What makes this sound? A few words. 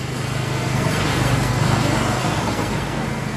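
rooster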